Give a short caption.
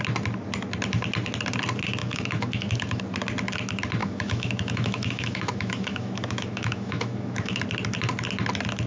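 Fast, continuous typing on a Typ65+ Prototype V2 custom mechanical keyboard: OP Black switches with MP68 springs on an FR4 plate, gasket and top mount, with GMK keycaps.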